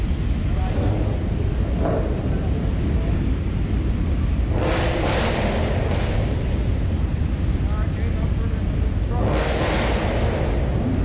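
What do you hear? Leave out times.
Many car and truck engines running at once inside a large hall, a steady low rumble, as show vehicles drive out together.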